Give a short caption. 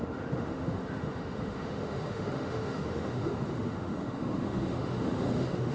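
Amtrak GE P42DC diesel-electric locomotive passing.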